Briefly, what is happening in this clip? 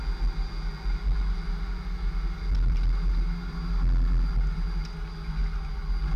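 Kawasaki ZX-6R 600 sportbike's inline-four engine running while ridden, its pitch stepping and gliding up and down with throttle and gear changes, under heavy wind rumble on the microphone.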